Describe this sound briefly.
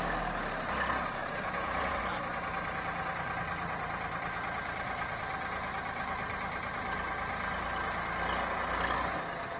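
ACE 550 NG tractor's diesel engine running while it powers a tractor-mounted backhoe digging and dumping soil. The engine note shifts a few times as the digging loads it.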